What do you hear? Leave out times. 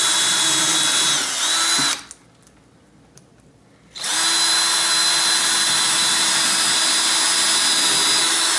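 Cordless drill with a pilot bit drilling pilot holes into rough lumber, running at a steady speed in five runs.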